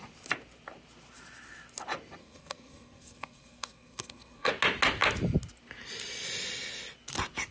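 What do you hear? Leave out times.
Trading card being handled in plastic: clicks and taps as an autographed card is slid into a soft sleeve and hard plastic holder.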